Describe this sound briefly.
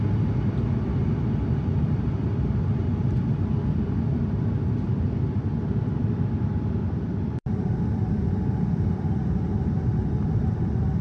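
Steady low cabin noise of a Boeing 787-10 airliner in flight, engines and airflow heard from inside the cabin.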